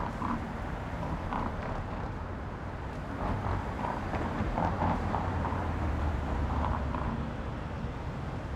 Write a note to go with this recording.
Traffic Sound, Zoom H4n + Rode NT4